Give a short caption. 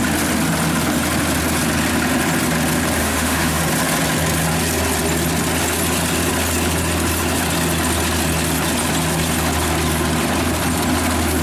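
Kubota rice combine harvester's diesel engine running steadily and loud while the machine works.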